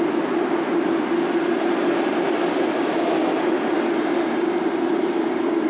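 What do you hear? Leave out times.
Boeing 747-8F freighter's four GEnx turbofan engines at low taxi power as the jet rolls past. The sound is a steady rush of engine noise with a constant low drone held at one pitch.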